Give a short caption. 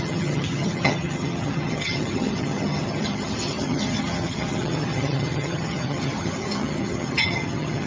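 Tandoori chicken pieces being lifted out of a metal kadai into a bowl: light scraping and occasional clinks against the pan.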